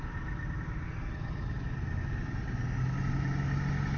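Fire truck's diesel engine running as the truck pulls out slowly with no siren. Its low hum grows louder about three seconds in as the truck comes close.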